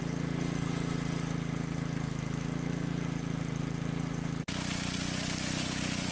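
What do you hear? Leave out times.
A motor-driven water pump's engine running steadily, broken by a few abrupt cuts.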